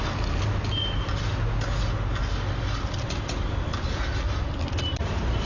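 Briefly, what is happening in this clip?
Flat metal spatula scraping and tapping on a large iron tawa as chole are mashed and stirred, a run of sharp metal clicks and scrapes with a brief ring now and then. Under it, a steady low rumble of traffic.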